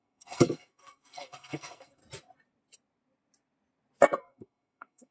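Kitchen containers and utensils being handled and set down: a sharp knock, about a second and a half of clattering and rustling, then another sharp knock, with a few small clicks near the end.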